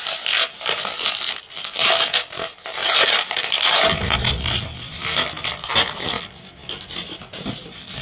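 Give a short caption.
Paper wrapper of a trading-card box-loader pack being torn open and handled.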